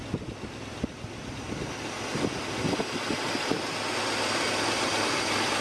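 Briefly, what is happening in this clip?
A 2004 Dodge Dakota's 3.7-liter V6 idling steadily, heard close up under the open hood.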